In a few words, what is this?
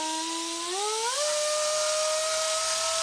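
air polisher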